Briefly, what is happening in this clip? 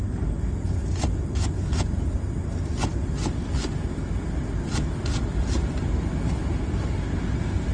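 Kitchen knife chopping green onions on a plastic cutting board.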